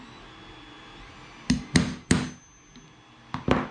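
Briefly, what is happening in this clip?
Small hammer tapping a steel drift punch to press a tiny 3x7x3 mm ball bearing into a 3D-printed outboard gear case.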